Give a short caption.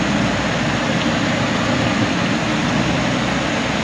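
Steady, unbroken rushing noise with no speech.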